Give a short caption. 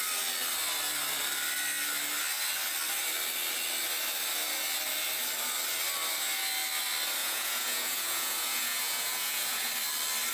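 Angle grinder cutting steel: a loud, steady grinding whose motor pitch sags and recovers as it is pressed into the cut.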